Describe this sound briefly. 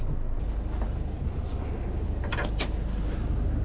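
Small fishing boat under way: the engine running steadily with hull and water noise and occasional knocks and rattles in the wheelhouse.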